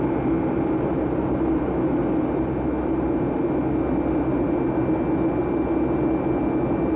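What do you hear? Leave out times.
Boeing 757-200's Pratt & Whitney turbofan engine running steadily at climb power, heard from inside the cabin: a loud, even drone with a steady high tone above it.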